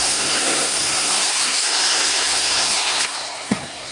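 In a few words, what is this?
abrasive on steel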